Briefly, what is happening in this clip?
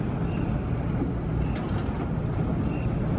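Commuter trains running on the elevated tracks, wheels clacking in a fast, steady rhythm over the rail joints, with the general noise of excavators working beneath.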